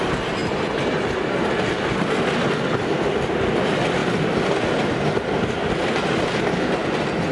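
Old ČSD passenger coaches rolling past close by, their wheels running on the rails with a steady, loud noise.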